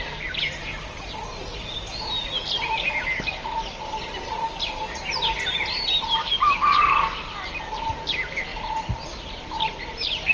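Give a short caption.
Birds chirping and calling in a steady chorus of short, quick notes, with one short note repeating at an even pace underneath.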